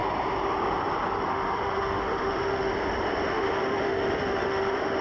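Jet engines of an Airbus A330-243, Rolls-Royce Trent 700s, running steadily as the airliner turns onto the runway. It is a loud, even rushing noise with a steady low drone and a thin high whine over it.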